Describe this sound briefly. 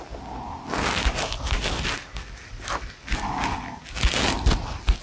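Phone-handling noise: irregular light clicks and soft scuffs, about a dozen sharp taps amid faint rustling, as from fingers working the touchscreen of a phone held close to its microphone.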